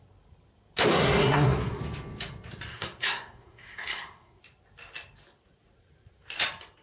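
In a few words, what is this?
rifle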